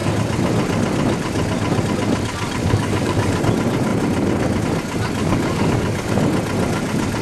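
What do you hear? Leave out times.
Tour boat's engine running steadily at low speed, a low mechanical drone.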